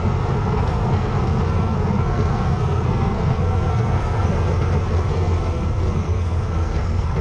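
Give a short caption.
Steady wind roar on the camera microphone, mixed with the hum of a road bike's tyres on asphalt, while descending at speed.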